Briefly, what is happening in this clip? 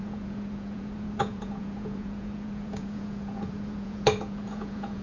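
Steel box-end wrench and Allen key clinking against Hi-Lok fastener collars on an aluminium motorcycle wheel hub as the collars are tightened by hand, a few sharp metallic clinks.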